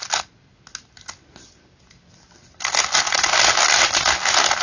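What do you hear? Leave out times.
A plastic 3x3 speed cube being turned by hand.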